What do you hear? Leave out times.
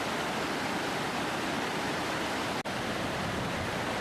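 Loud, steady rush of a large waterfall in heavy flow, the Chaudière Falls, with white water churning below.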